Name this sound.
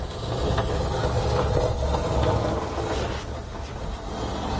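square scraping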